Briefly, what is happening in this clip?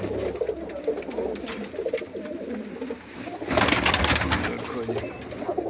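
Many domestic pigeons cooing together in a small loft, the calls overlapping throughout.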